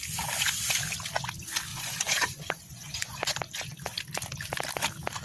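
Feet squelching and sloshing in wet rice-paddy mud, with many short wet pops and clicks, as weeds are trodden down into the mud.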